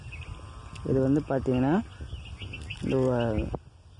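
A man speaking in two short phrases, with a single sharp click near the end.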